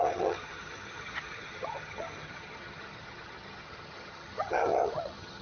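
A dog barking in two short bouts, one at the start and one near the end, with a couple of faint yips in between.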